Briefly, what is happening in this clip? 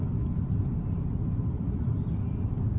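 Steady low roar inside the passenger cabin of an Airbus A330-200 in flight: engine and airflow noise, even in level throughout.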